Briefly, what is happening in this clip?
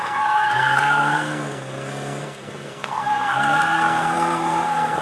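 Inside the cabin, a SOHC car engine revs up and down through an autocross course, with the tires squealing through the corners.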